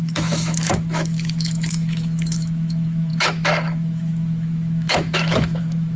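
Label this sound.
door lock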